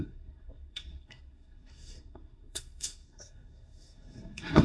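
Small clicks and taps of eating at a table: fingers and tableware against ceramic plates and a plastic sippy cup, a few sharp ticks spread through, with one louder knock near the end.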